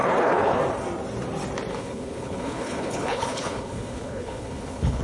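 Timber door-frame jamb handled in a plywood stand. There is a loud wooden knock and scrape just after the start that dies away within about half a second, then a short dull thump near the end.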